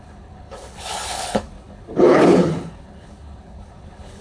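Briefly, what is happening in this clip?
Kitchen handling sounds while measuring out instant dry yeast.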